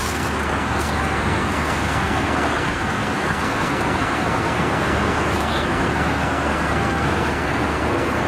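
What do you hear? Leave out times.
Steady cabin noise of an Airbus A320-232 in cruise: airflow and the IAE V2500 turbofans heard from a window seat over the wing, an even, unchanging rush.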